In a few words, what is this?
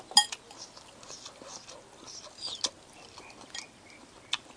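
spoon and bowl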